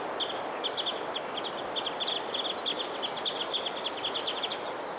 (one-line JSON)
{"title": "Gotska Sandön, Sweden - Warblers on Electricity Wires", "date": "2016-10-20 09:00:00", "description": "A set of recordings made in one autumn morning during a work stay in the northwest coast of the uninhabited island of Gotska Sandön, to the east of Gotland, Sweden. Recorded with a Sanken CSS-5, Sound devices 442 + Zoom H4n.\nMost of the tracks are raw with slight level and EQ corrective adjustments, while a few others have extra little processing.", "latitude": "58.39", "longitude": "19.19", "altitude": "17", "timezone": "Europe/Stockholm"}